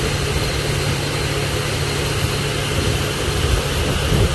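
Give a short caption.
Several high-pressure water streams blasting steadily from a fire pump test header's outlets and spraying onto the pond, a loud, even rush with a steady low hum under it, as the fire pump runs at flow during its annual test.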